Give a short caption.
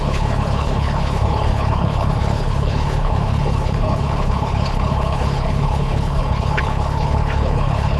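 Kubota B2441 mini tractor's three-cylinder diesel engine running steadily at working speed while it pulls a mulch-sheet laying implement through the soil. It grows a little louder late on.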